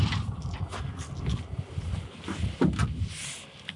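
Handling noise from fetching a knife: scattered knocks and a brief rustle near the end, over a steady low rumble.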